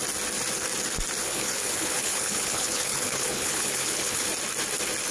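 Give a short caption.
Macaroni with vegetables and chicken chunks sizzling in a frying pan as it is stirred with a spatula, with a few short knocks along the way.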